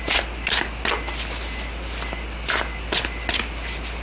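Tarot cards being handled: six short crisp sounds in two groups of three, one group in the first second and the other about three seconds in.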